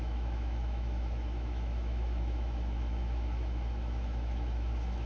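A steady low mechanical hum: a deep drone with several faint held tones above it, unchanging throughout.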